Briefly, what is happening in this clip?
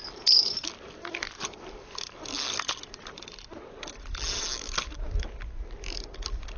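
Fishing reel being cranked.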